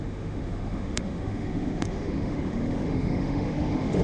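ScotRail electric multiple unit pulling away from the platform: a steady rumble of wheels on rail, getting louder, with a motor whine that rises in pitch as it accelerates and a couple of sharp clicks.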